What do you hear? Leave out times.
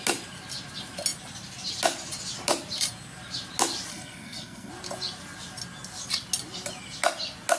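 Cleaver chopping on a wooden chopping board while trimming the fins of a whole fish.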